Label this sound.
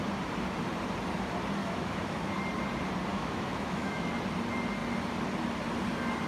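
train horn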